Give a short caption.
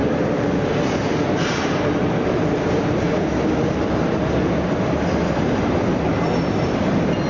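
Overhead travelling crane running while it carries a heavy suspended load: a steady, loud mechanical rumble.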